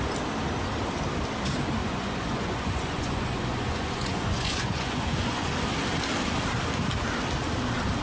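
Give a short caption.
A police SUV's engine running as it pulls away and drives off across a parking lot, over steady outdoor background noise.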